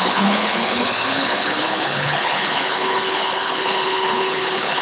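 Electric stand mixer whisking egg whites for meringue. The motor's pitch rises as it comes up to speed over the first couple of seconds, then holds at a steady high speed.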